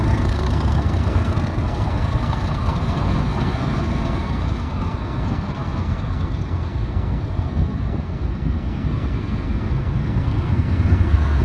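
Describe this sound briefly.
Diesel freight locomotives passing on the rails, with steady engine rumble and wheel noise.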